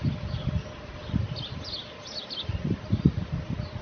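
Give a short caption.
Small birds chirping in short, falling notes.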